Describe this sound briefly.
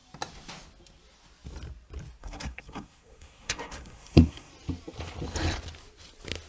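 Privileg Dynamic 6610 CN front-loading washing machine with its drum turning the laundry.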